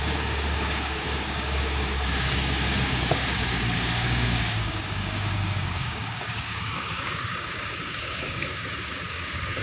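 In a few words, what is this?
diesel engine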